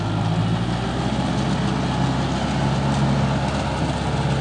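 Two-wheel walking tractor's single-cylinder diesel engine running steadily as the tractor works in paddy mud; its note steps up a little during the first couple of seconds.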